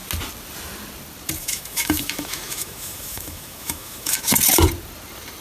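Light rustles and taps from handling a 50 mm reloadable firework shell and its fuse, then a louder knock with clicks about four and a half seconds in as the paper shell is pushed down and seats in the cardboard mortar tube.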